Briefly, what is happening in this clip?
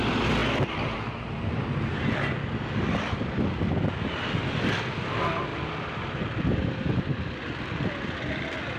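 A Toyota Land Cruiser 40-series off-roader's engine running as it rolls over gravel.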